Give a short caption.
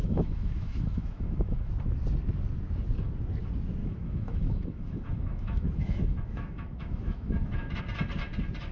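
Wind buffeting the microphone, a steady low rumble, with a few sharp knocks and scuffs as hands and feet grip the metal pole.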